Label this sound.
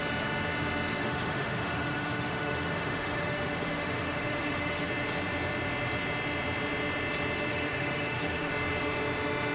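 kitchen machinery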